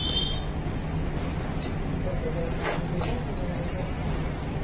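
A series of short, high, evenly spaced chirps, about three a second, starting about a second in and stopping near the end, over a faint steady background. There are two soft knocks in the middle, the second the loudest sound.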